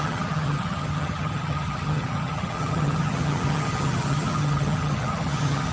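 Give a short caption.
Steady background vehicle noise with a constant hum.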